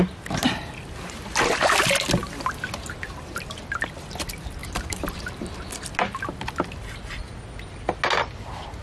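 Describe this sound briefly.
Wet hand-scrubbing of a whole pangasius catfish on bamboo slats, rubbed with alum to strip its slime: a short scrubbing stretch and trickling, dripping water, with a few sharp knocks.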